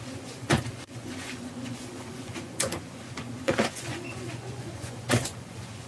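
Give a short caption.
Plastic clothes hangers clicking and knocking together as clothes are taken off them.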